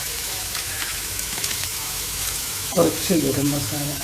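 Vegetables sizzling in a nonstick frying pan as they are stirred with a wooden spatula, with faint scraping ticks. A short voice-like sound, the loudest thing heard, comes about three seconds in.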